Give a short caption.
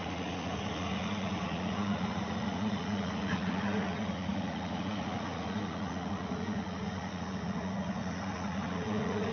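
An engine running steadily at a constant speed, an even low hum that never changes pace.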